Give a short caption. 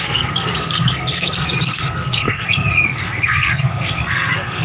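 A chorus of many small birds chirping and calling at once, with short high chirps tumbling over each other throughout, over a steady low rumble.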